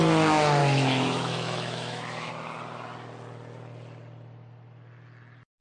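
Propeller airplane flying past: a loud engine drone that drops in pitch as it passes about half a second in, then fades away and cuts off suddenly near the end.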